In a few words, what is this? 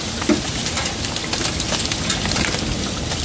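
rain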